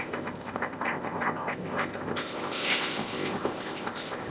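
Pot of tomato and palm-nut sauce simmering, with faint bubbling and crackling.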